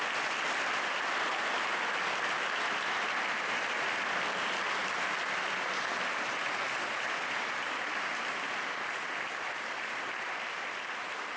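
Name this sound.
applause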